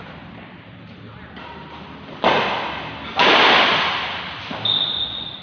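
Two sharp badminton racket strikes on a shuttlecock about a second apart, the second louder, each ringing on in the echo of a large hall. About five seconds in, a brief high-pitched squeak.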